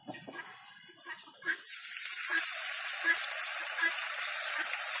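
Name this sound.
frying fish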